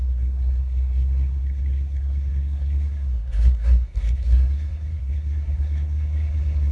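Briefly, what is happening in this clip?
Big-block V8 engine of a Ford bumpside pickup running steadily at a low speed, heard from inside the cab as a deep, even rumble.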